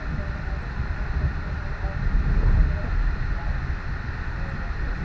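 Passenger train running, a steady low rumble heard from inside the carriage.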